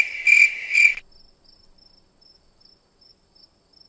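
Insect chirping in loud, regular pulses of a high tone, about two a second, which cut off abruptly just over a second in. A much fainter, quicker chirping goes on after that.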